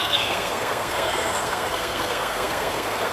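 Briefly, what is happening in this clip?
Steady rush of flowing shallow water, with short high chirps now and then.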